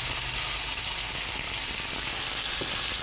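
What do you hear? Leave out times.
Pieces of snapping turtle meat frying in oil in a skillet and an enamel roasting pan, a steady sizzle, with a few light clicks of metal tongs against the pans as the pieces are turned.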